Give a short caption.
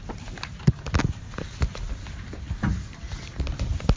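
Irregular knocks and clicks of objects being handled on a table close to the microphone, about six over the stretch, some sharp and loud, over a low room background.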